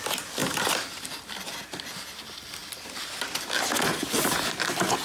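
Hands working in a cardboard toy box: cardboard scraping and rustling with sharp plastic clicks from twisting loose the plastic packaging locks that hold the toy, the clicks coming thicker in the second half.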